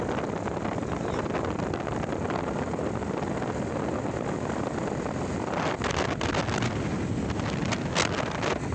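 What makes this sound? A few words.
wind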